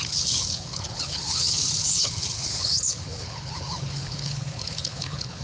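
Long-tailed macaque giving high-pitched squealing cries, loudest about one and a half and two and a half seconds in, over a steady high hiss with scattered small clicks.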